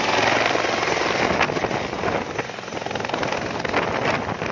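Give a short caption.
Helicopter coming in to land close by, its rotor and turbine running loud and steady.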